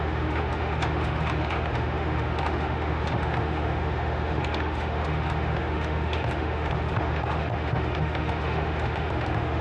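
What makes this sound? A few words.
bag and stirring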